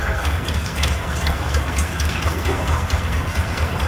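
Low steady drone of a boat engine running past out on the river, with small water splashes and drips.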